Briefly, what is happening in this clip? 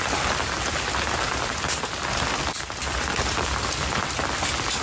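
Steady rain with many loud, irregular drops clicking on a nearby surface.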